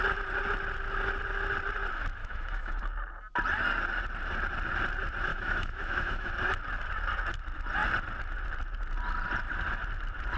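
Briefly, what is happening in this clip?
Vaterra Twin Hammers RC rock racer driving over rough dirt, heard from a camera mounted on the truck.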